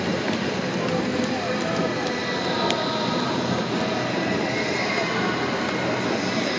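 Steady, echoing roar of a large indoor ballpark with voices mixed in, and a few sharp hand slaps as baseball players high-five one another down a line.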